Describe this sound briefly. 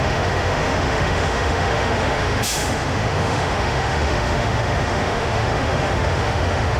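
Semi truck's diesel engine running steadily at low revs while the tractor-trailer reverses.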